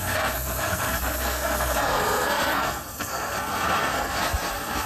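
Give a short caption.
Brazing torch flame hissing steadily as copper refrigerant lines are brazed onto the stubs of a new AC compressor, the hiss wavering as the torch is moved.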